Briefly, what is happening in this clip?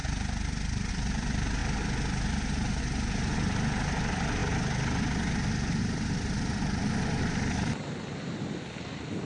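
UH-72 Lakota helicopter with its twin turboshaft engines running and main rotor turning at flight speed.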